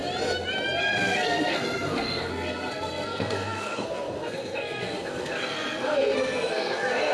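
Many overlapping voices of a roller derby crowd and skaters calling out, over the continuous rumble of roller skate wheels on a wooden rink floor.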